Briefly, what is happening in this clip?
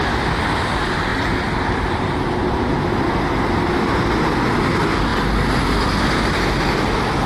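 Steady city road traffic noise, with the low rumble of passing vehicles swelling and fading several times.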